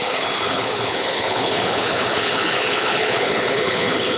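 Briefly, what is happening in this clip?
Aircraft engine running steadily and loudly: a rushing noise with a steady high whine over it.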